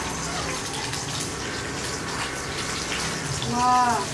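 Small whole fish frying in hot oil in a pot on an induction cooker, with a steady sizzle. About three seconds in, one short pitched call rises and then falls.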